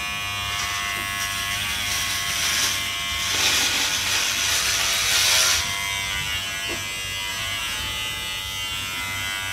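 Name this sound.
hair clippers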